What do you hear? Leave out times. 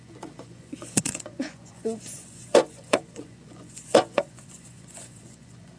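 Handling noise from a phone used as the camera: a handful of sharp knocks and taps as it is moved and set in place.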